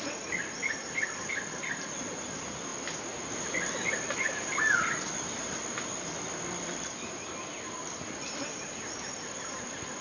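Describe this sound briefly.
Steady high-pitched drone of forest insects, with short bursts of rapid chirping now and then and three brief, louder high calls scattered through it.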